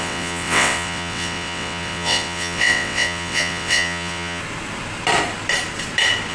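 A metal utensil clinking against a stainless steel saucepan: about ten sharp, ringing clinks in irregular clusters.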